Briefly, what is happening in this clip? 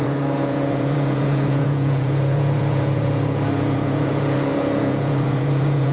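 Tractor engine running steadily under load while it drives and pulls a 12-foot Woods Turf Batwing rotary mower through grass. Its note shifts slightly now and then.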